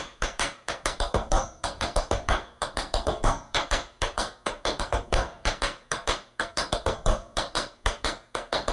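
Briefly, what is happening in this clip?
Tap shoes' metal taps striking a wooden floor in rapid, rhythmic clicks, a quickened drill of shuffles, toe and heel drops and scuffs danced through without a stop.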